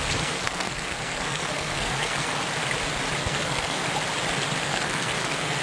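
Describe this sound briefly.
Shallow woodland stream running over a rocky bed: a steady, even rush of water.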